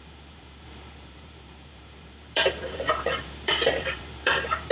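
A utensil scraping and knocking against the inside of a stainless steel saucepan as the last of the cooked polenta is cleared out of it. There are four short bouts of clatter, beginning about two and a half seconds in.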